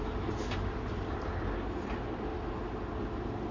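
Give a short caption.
Diesel locomotive of Irish Rail's 121 class running at a distance, a steady rumble mixed with open-air harbour noise.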